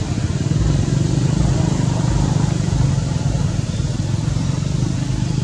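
Steady low rumble of a motor vehicle engine running, a little louder from about half a second in.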